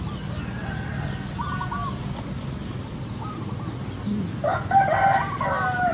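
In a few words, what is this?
rooster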